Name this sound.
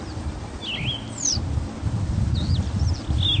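bird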